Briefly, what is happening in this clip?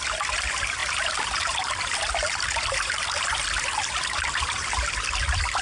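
Shallow creek trickling over a rocky bed: a steady, fine babble of small splashes.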